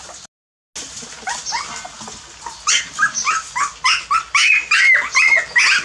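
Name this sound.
puppy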